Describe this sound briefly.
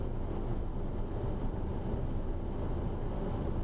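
Steady low rumble inside a car cabin while the car sits stopped with its engine idling.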